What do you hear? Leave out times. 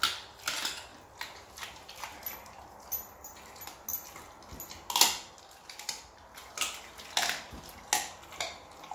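A Rottweiler chewing raw food.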